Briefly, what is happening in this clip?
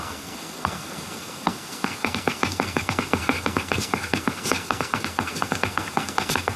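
Apple Pencil tip tapping on an iPad Pro screen fitted with a matte paper-like screen protector: a few single taps.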